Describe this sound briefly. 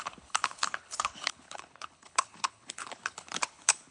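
Horse's hooves clip-clopping on a paved road.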